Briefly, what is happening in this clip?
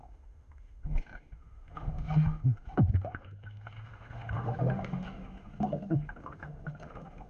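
Water heard from an underwater camera in a pond: muffled sloshing and gurgling as a swimmer moves.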